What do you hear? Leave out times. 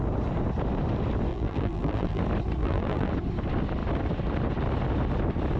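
Steady, loud wind buffeting the microphone of a GoPro 11 action camera on a moving motorcycle.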